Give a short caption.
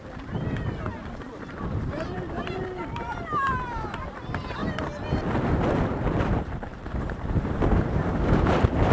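Running in a pack of road-race runners, heard from a camera on a runner.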